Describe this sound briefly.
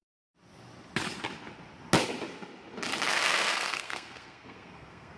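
Aerial fireworks display.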